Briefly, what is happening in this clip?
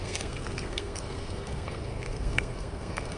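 Cats licking and lapping at the paste of a squeeze-tube cat treat: faint, irregular small wet clicks of tongues and teeth on the treat.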